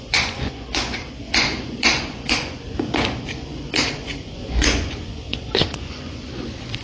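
Kitchen knife chopping cucumbers directly on a hard tiled floor: about a dozen sharp knocks as the blade cuts through and strikes the tile, irregular at one or two a second, fewer near the end.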